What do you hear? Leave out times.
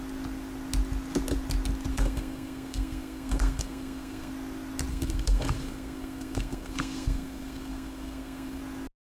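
Computer keyboard keys clicking in irregular bursts of typing, over a faint steady hum.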